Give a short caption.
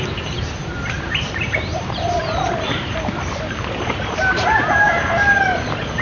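Birds calling and chirping in short, rising and curving notes.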